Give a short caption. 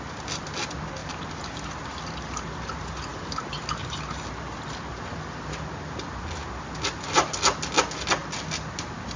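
Golden retriever puppy licking and gnawing an ice cube on the floor: faint, scattered clicks and crunches that come in small clusters, over quiet room tone.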